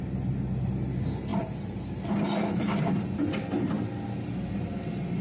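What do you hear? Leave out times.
Diesel engine of a Hitachi ZX120 excavator running with a steady low hum.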